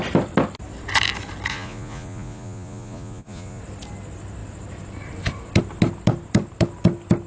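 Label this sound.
knife chopping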